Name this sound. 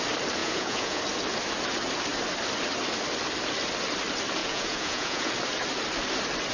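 rain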